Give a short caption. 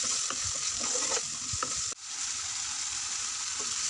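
Masala paste with onions and dried red chillies sizzling in hot oil in a metal kadhai as it is stirred, with frequent short scraping clicks of the spatula against the pan.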